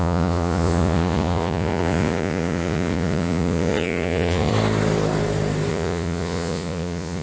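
A motor vehicle engine running steadily, growing louder about halfway through and then fading as it passes. A short high chirp falling in pitch cuts in about three and a half seconds in.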